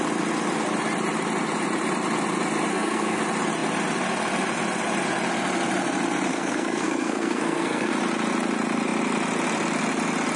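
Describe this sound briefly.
Sonalika DI-35 tractor's diesel engine running steadily.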